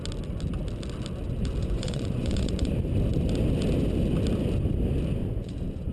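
Nissan GU Patrol with the TB45 engine driving along a dirt track. Low rumble with wind buffeting the microphone and scattered clicks and knocks, easing off a little near the end.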